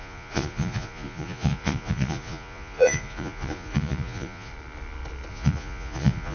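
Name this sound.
keyboard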